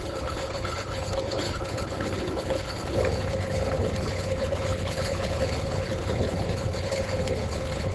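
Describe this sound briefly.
Ditch Witch AT32 all-terrain directional drill running steadily under load as its rotating drill head bores into a boulder.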